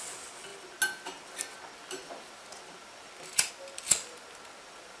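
A few sharp, faint clicks and taps, the two loudest close together about three and a half and four seconds in, as a lighter is handled and clicked at the new mantle of a Campingaz CV470 gas lamp to burn it in.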